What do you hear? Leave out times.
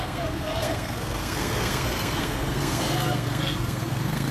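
Cars and SUVs driving slowly past at close range, a steady engine and road rumble, with people's voices in the background.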